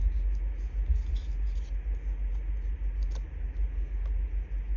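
Hands handling a small paper envelope and a glue bottle on a tabletop: scattered light clicks and taps, with a short paper rustle about a second in, over a low rumble.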